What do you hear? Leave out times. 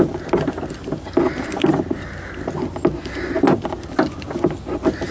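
Irregular metallic clicks and clinks of a folding bicycle key set (Park Tool) as a screw is turned by hand into a steel bracket, the loose keys rattling against each other and the metal with each turn.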